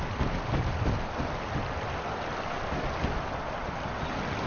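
Steady rushing noise, with a few soft low thumps in the first second or so.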